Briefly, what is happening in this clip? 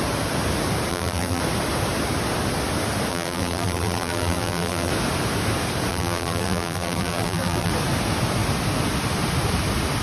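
Cascading waterfall: white water rushing steadily over rock ledges.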